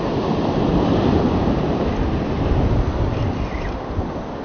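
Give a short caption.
Ocean surf breaking on a beach, with strong wind buffeting the microphone.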